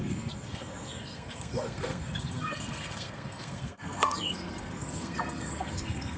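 Dogs giving a few short, faint yips and whines over a low, steady outdoor background.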